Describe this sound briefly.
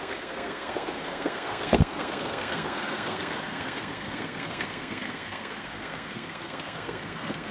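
Model trains running on a layout: a steady whirring, rushing noise of wheels on track and small motors.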